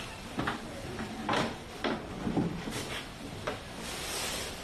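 Kidney-shaped trays of a Kaff soft-close corner pull-out being pulled out and swung by hand: a series of soft knocks and clicks from the metal runners and tray rims, the loudest about one and a half seconds in, with a rubbing hiss near the end.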